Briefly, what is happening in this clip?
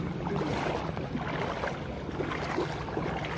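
Floodwater sloshing and splashing in irregular strokes as someone wades through it, with wind rumbling on the microphone.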